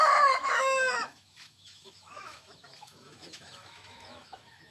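A rooster crowing loudly, the crow breaking off about a second in, followed by quieter scattered sounds.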